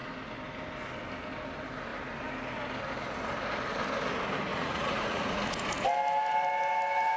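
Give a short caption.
LNER A4 steam locomotive 60009 Union of South Africa approaching at speed, its train noise growing steadily louder.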